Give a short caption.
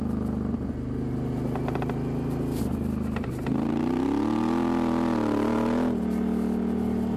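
Honda Africa Twin CRF1000L's parallel-twin engine running while riding on gravel, its revs stepping between gears and climbing in a few sweeps as the bike accelerates.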